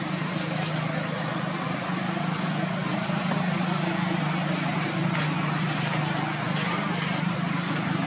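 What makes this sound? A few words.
vehicle engine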